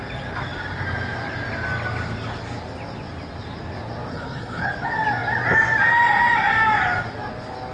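A rooster crowing once, a pitched call of about two seconds starting about four and a half seconds in, with a fainter call about a second in.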